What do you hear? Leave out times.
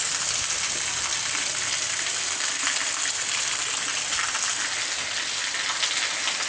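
Torrential monsoon rain falling in a steady hiss.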